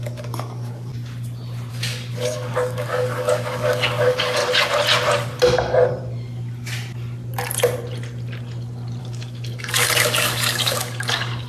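Thick cream squeezed out of a carton and plopping into a saucepan of condensed milk, then a sharp knock. After that, milk is poured into the pan and splashes in the liquid. A low steady hum runs underneath.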